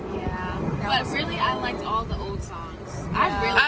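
Speech: women talking in conversation, over a steady low background rumble.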